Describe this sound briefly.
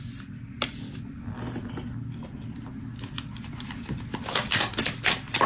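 Tarot cards being handled and shuffled: scattered light clicks and paper riffles.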